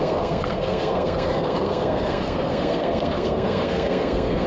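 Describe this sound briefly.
Full-suspension mountain bike rolling along a dry dirt singletrack, heard from a camera on the rider: a steady rush of tyre noise and wind on the microphone, with a few small clicks and rattles from the bike.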